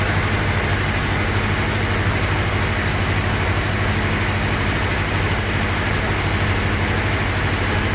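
Powercity marine diesel generator set running steadily at 1,500 RPM, a loud even drone with a strong low hum. It is carrying the vessel's electrical load, which has just been switched onto it.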